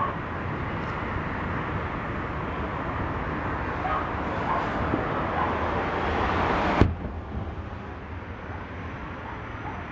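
Distant fireworks going off over steady outdoor background noise: a small pop just after the start and a loud sharp bang about six and a half seconds in.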